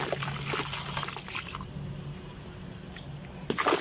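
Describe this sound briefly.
Crumbly dry dirt blocks being broken apart by hand, the powder and crumbs pouring and pattering into a tub of water.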